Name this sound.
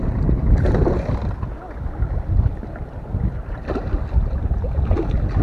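wind noise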